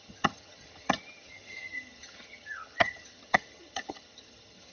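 A blade chopping with sharp, irregular knocks, about six strikes, two of them close together near the four-second mark.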